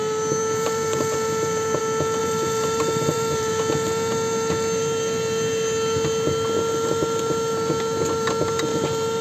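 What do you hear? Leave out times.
Vacuum cleaner motor spinning up to a steady high whine, with small crackles of dirt and grit sucked into the hose from around the fuel pump.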